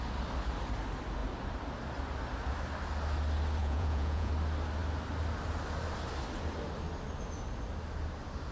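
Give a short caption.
Steady city road traffic: cars driving past on a busy boulevard with a constant low engine and tyre rumble.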